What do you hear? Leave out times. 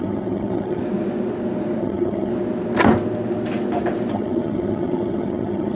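A steady low hum made of several held tones, like a running motor or appliance.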